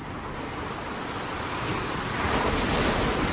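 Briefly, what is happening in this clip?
Ocean surf washing against a shore, a steady low rush of water.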